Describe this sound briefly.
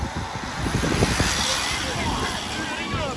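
A bunch of track racing bicycles rushing past close by.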